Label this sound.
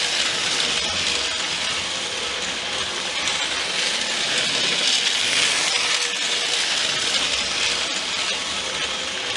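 hiss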